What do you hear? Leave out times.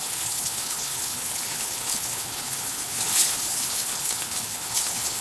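Bone-in rib eye steak searing in butter and olive oil in a smoking-hot skillet: a steady sizzle with a few sharper crackles.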